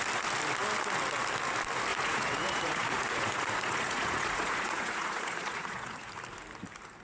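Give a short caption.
Large concert-hall audience applauding.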